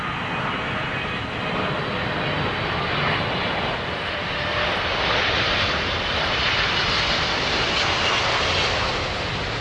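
Jet airliner's engines passing along the runway: a steady rushing noise with a high whine, growing louder through the middle and easing off near the end.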